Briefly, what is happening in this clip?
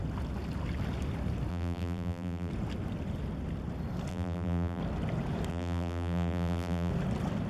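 Steady low rumble of a small passenger motor vessel running past on the water, mixed with the wash of water and wind noise.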